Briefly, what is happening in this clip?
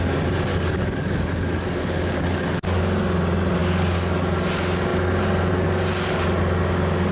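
Small outboard motor driving an inflatable dinghy at steady speed, a constant low hum over the rush of water and wind noise.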